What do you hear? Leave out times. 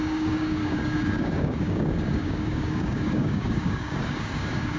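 John Deere 9560R tractor's diesel engine running steadily under load while it pulls Miskin DW25 dump wagons.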